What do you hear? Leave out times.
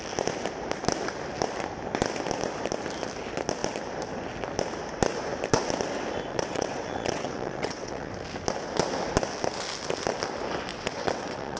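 Many fireworks and firecrackers going off at once: a dense, continuous crackle of pops and bangs.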